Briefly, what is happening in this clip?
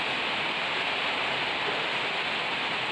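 Heavy rain falling on a corrugated metal roof: a loud, steady hiss that does not let up.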